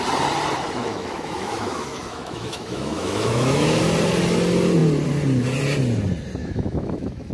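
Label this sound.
4x4 engine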